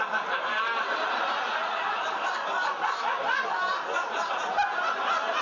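Live theatre audience laughing continuously.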